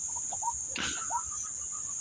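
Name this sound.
rooster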